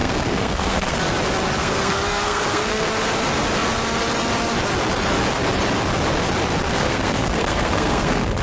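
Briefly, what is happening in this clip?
80cc two-stroke shifter kart engine running under race load, its pitch climbing in three long pulls through the revs and dropping between them, under heavy wind rush on the microphone.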